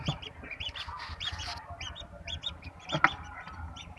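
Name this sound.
duckling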